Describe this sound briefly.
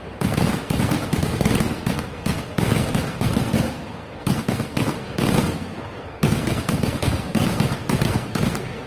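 Kerala vedikettu fireworks.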